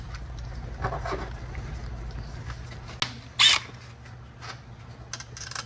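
Small metallic clicks and clinks of bolts being set by hand into the pinion retainer on an aluminium transmission case, with one louder, brief noise a little past halfway, over a steady low hum.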